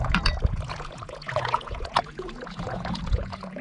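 Water running from a hose into a trough, with irregular splashes and small knocks as things are handled in the water.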